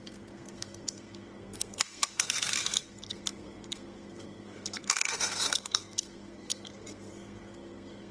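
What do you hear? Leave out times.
Small sea snails being sucked out of their shells.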